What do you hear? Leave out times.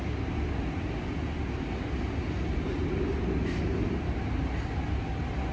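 Yokohama Municipal Subway 3000R train heard from inside the car while running through the tunnel: a steady rumble of wheels on rail with a faint wavering whine from its Mitsubishi IGBT-VVVF traction equipment. A few faint clicks come through now and then.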